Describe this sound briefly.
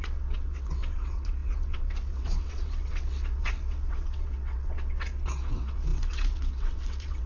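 Close-up eating sounds: chewing and biting, with many short sharp clicks and crackles scattered throughout, over a steady low hum.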